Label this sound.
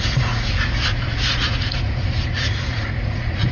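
pocket knife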